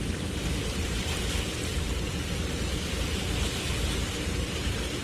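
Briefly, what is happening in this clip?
The boat's 7.4-litre Mercruiser inboard engine running steadily at slow cruising speed.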